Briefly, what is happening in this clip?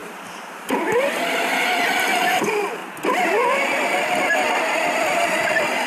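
Electric motor and gearbox of a battery-powered kids' ride-on Raptor quad running with a steady whine.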